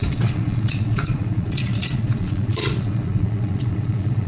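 Metal kitchen tongs clicking and clinking against a plate as they lift pieces of baked pork: a handful of sharp clicks, the loudest nearly three seconds in, over a low steady hum.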